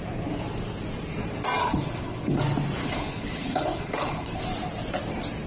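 Stainless steel mixing bowl knocking and clanking as crumbly wheat-flour dough is mixed by hand in it and the bowl is steadied on the counter. About one and a half seconds in come a string of sharp knocks, some briefly ringing, the first the loudest.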